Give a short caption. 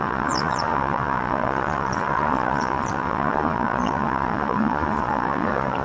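Outdoor ambience.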